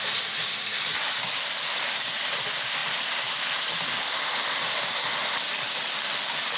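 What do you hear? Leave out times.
Sliced pork sizzling steadily as it stir-fries in a pan for spicy stir-fried pork, with occasional scrapes of a wooden spatula.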